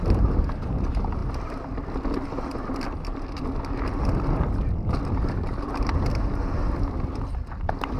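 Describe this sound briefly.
Pivot Mach 6 full-suspension mountain bike descending a rough dirt trail at speed: continuous tire noise on loose dirt with frequent clattering knocks from the bike over bumps, under a low rumble of wind on the microphone.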